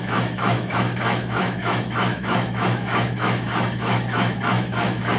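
EASY 17 kg top-load washing machine on its spin setting, failing to spin: the motor hums steadily under a rhythmic noise that repeats about four times a second. The motor sounds bound up ('amarrado'), which the repairer traces to heavy rust inside the motor.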